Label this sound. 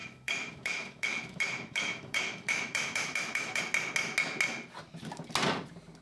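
hammer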